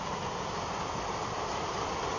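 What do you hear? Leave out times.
Small waterfall rushing into a rock pool: a steady roar of falling water that grows gradually louder as it is approached.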